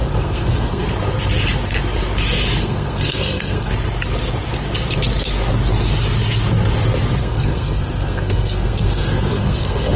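A sheet of origami paper being handled and folded, faint rustling with scattered crisp crinkles and clicks as creases are pressed.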